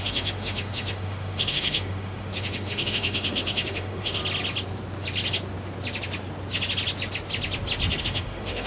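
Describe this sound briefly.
Goldfinch nestlings begging in the nest.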